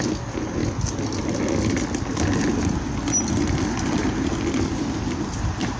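Small hard wheels of a folding crate trolley rolling over a concrete footpath as it is pulled along: a steady rolling rumble with many small rattling clicks.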